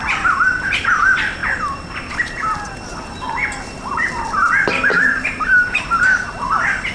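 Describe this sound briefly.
Birds chirping steadily throughout.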